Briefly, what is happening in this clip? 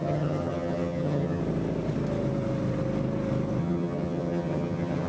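John Deere Gator utility vehicle running steadily while driving, its engine drone under a high whine that wavers slightly with speed.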